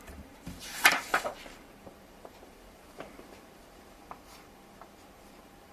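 A sheet of drawing paper rustling as it is handled, a short burst about half a second in, followed by a few faint taps and clicks.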